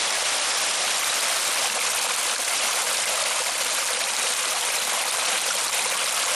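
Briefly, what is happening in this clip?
Small forest brook flowing over stones.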